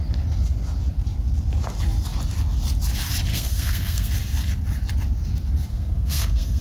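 Gloved hand scraping and sifting loose soil, with scattered scratchy rustles and a sharper scrape about two seconds in and again near the end, over a steady low rumble.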